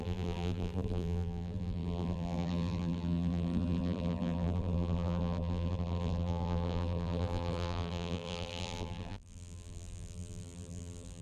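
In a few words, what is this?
engine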